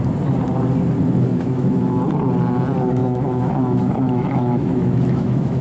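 Several racing jet skis running at speed across the water: a steady engine sound of several pitches, wavering up and down around the middle.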